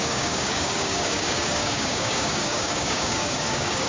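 Montmorency Falls' heavy water cascading over the crest, a steady rushing roar.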